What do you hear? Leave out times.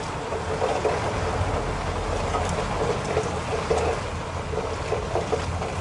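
Car driving through rain on a wet road: a steady low rumble of engine and tyres under a hiss of rain and water spray.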